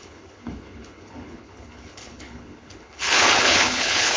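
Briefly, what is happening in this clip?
Dosa batter sizzling and hissing on a hot flat iron tawa as it is poured and spread in circles with a steel ladle.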